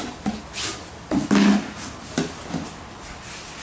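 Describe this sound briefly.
Scattered knocks and rustles of people moving about and of a phone camera being handled in a small room.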